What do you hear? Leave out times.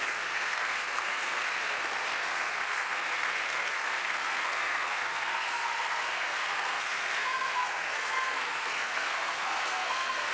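Theatre audience applauding steadily, with a few faint calls rising above the clapping.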